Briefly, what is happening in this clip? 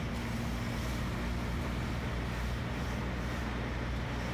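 Steady road and engine noise heard from inside a car's cabin, cruising at highway speed through a tunnel, with a strong low hum.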